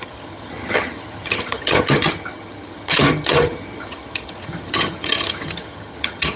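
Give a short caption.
Facit C1-13 mechanical pinwheel calculator worked by hand at its levers and crank: sharp mechanical clacks throughout.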